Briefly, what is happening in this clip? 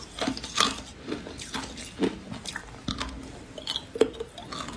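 Hard clear ice being bitten and chewed.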